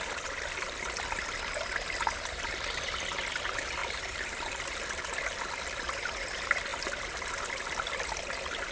Court-St.-Étienne, Belgique - Ry Sainte-Gertrude stream
The ry Sainte-Gertrude river, a small stream in the woods. Very quiet ambience, woods, water and birds.